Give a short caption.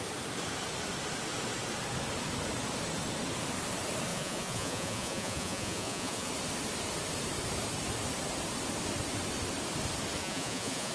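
Steady rush of a waterfall pouring over rock into a pool.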